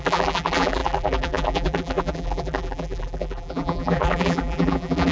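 Several horses galloping on hard, stony ground, a fast clatter of hoofbeats. It dips a little about midway, then grows louder again as the horses come closer.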